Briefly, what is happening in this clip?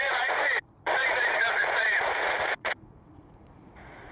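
Unlimited hydroplane's turbine engine running at speed.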